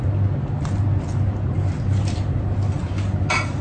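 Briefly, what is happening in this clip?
Crabs in coconut cream simmering in a frying pan on a gas stove.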